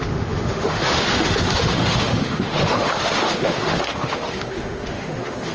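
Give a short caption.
Irregular splashing as a hooked silver salmon thrashes at the water's surface beside the boat, over steady boat and water noise.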